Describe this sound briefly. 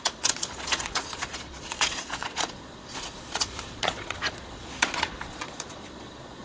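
Trading cards being handled and flipped through: a run of light clicks and papery rustles.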